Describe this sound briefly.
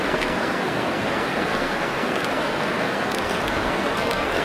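Steady rushing of creek water, even and unbroken, with a few faint crinkles from a plastic zip-top bag of dough being squeezed by hand.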